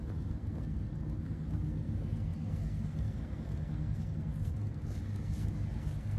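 Steady low drone of a motorboat engine out on the water, with a brief rattle near the end.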